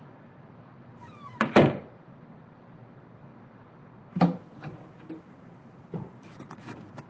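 A door creaks and shuts with a sharp click about one and a half seconds in, followed by a single thump and a run of light knocks and taps.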